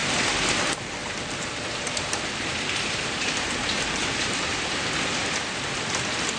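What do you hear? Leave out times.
Steady heavy rain falling, a dense even hiss. A few brief high chirps come through it now and then, and the level steps up and down abruptly a few times.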